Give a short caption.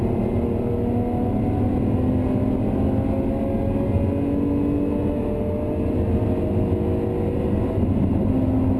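BMW E36 M3's 3.0-litre straight-six engine heard from inside the cabin under hard track driving.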